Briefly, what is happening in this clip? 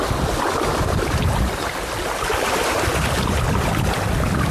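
Wind gusting on the microphone over waves lapping at the river shore, a steady wash of noise with no distinct events.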